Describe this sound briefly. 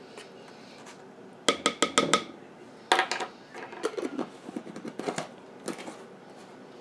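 Tablespoon measure clinking and scraping against a glass jar of minced garlic as the garlic is scooped out.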